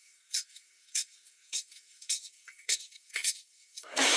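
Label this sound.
dumbbells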